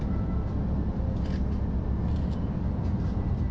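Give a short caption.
KiHa 185 series diesel railcar running, heard from inside the car: a steady low engine drone, with scattered clicks from the wheels over the rail joints.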